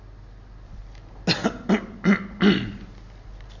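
A man coughing four times in quick succession, starting about one and a half seconds in; the coughs are the loudest thing in the stretch.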